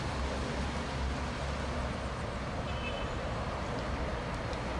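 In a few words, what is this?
traffic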